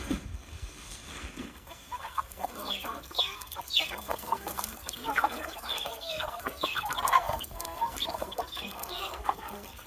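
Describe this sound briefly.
Chickens clucking: many short, overlapping calls that go on irregularly, a few of them louder.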